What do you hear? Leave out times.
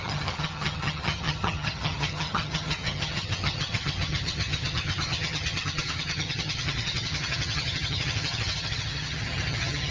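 Engine of a band sawmill running while a log is sawn.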